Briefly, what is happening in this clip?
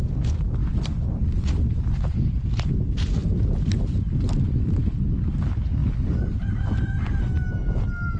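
Footsteps crunching over dry brush and bare ground under a steady low rumble.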